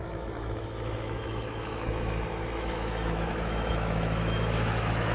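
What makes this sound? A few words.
tractor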